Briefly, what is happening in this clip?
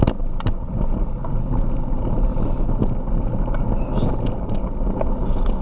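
Mountain bike rolling along a dirt track: a steady rushing noise, heaviest in the low end, from the tyres and the air across the camera microphone.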